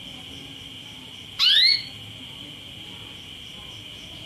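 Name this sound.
canary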